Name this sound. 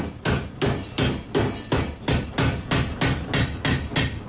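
power hammer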